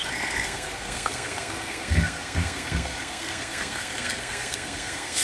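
Cream and cheese sauce simmering in a frying pan while a silicone spatula stirs it, a faint steady bubbling. Three short low sounds come in quick succession about two seconds in.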